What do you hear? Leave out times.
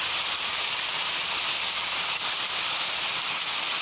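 Steady rain falling, an even hiss with scattered louder drops.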